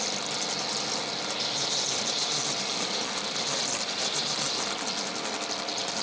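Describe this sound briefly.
A handheld power tool running steadily as it is worked over brick paving.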